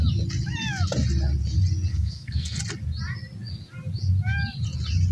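Kitten mewing, about four short cries that fall in pitch, as a monkey grabs at it.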